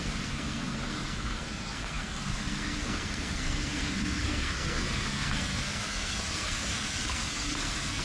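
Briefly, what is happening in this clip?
Water splashing in a tiered courtyard fountain.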